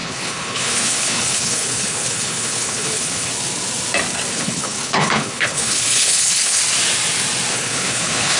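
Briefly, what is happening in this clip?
Crepe batter sizzling and hissing on a hot crepe griddle as it is spread with a wooden spreader.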